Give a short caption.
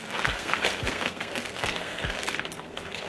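Wrapping paper crinkling and rustling in irregular bursts as a wrapped book is worked open by hand with some effort.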